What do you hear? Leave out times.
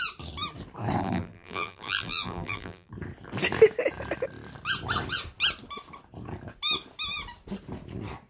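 Two French bulldogs play-fighting, with rapid runs of short high-pitched squeaks and yips and low growling.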